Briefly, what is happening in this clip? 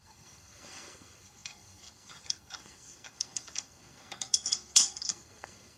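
Scattered sharp metal clinks and clanks, a dozen or so, of hand tools and hardware against the steel winch mount and roller fairlead as the winch is fitted.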